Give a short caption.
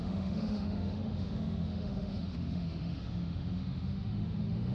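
Lamborghini Aventador's V12 engine running at low revs as the car creeps forward, the note holding fairly steady with slight dips in pitch.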